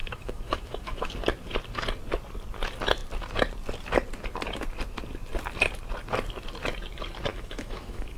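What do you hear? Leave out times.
Close-up eating of cooked cat's eye snails: steady biting and chewing, with many irregular crunches and sharp clicks. The meat is firm and hard on the teeth.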